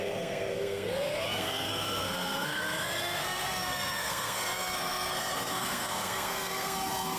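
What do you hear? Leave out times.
Electric rotary polisher with a twisted wool mop, compounding a sanded GRP gelcoat panel.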